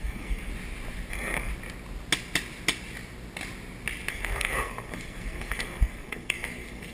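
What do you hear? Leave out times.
Paintball markers firing across the field: scattered sharp pops.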